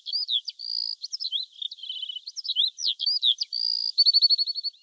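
High-pitched bird-like chirping: quick swooping whistles and short chirps one after another, ending in a fast trill of about a dozen notes a second near the end.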